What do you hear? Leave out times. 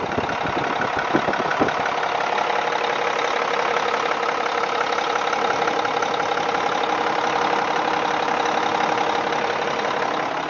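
Mack E7-350 inline-six diesel engine idling steadily, heard up close in the engine bay.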